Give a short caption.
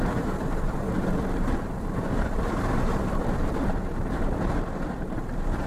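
Strong, gusty wind buffeting the microphone: a heavy rumble that swells and drops.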